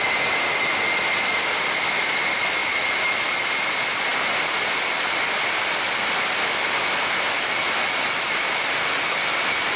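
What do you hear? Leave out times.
Homemade turbojet built from a large HX80 turbocharger, running flat out on a test stand with its afterburner lit: a loud steady roar with a high turbine whine.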